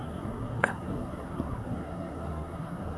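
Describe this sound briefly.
Open-air river ambience heard from a kayak: a steady low engine hum under a wash of noise, with a few faint ticks.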